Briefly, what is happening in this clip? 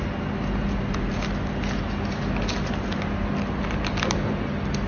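Thin clear plastic zip-lock bag being handled and its zipper seal pressed shut.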